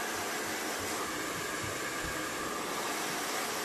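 Hand-held hair dryer with a flat concentrator nozzle blowing steadily: an even rush of air with a faint steady whine. It is heating a vinyl skin so that small wrinkles shrink out.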